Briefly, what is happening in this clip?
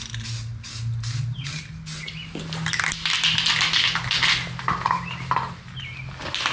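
Aerosol can of Rust-Oleum automotive primer hissing in three spray passes.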